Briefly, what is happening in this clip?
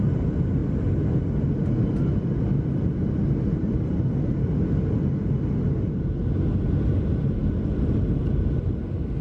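Jet airliner cabin noise heard from a window seat over the engine: a loud, steady low rumble of the jet engines and airflow during the descent to landing.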